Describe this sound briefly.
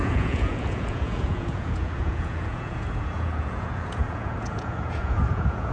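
Outdoor town ambience picked up by a phone's microphone: a steady low traffic hum.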